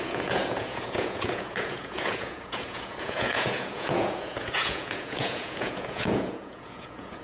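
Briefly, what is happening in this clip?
A cardboard shipping box of plants being unboxed by hand: packaging rustling and crinkling.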